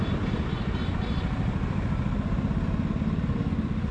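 Motorcycle engine running steadily at low speed while riding slowly in traffic, heard from the rider's seat.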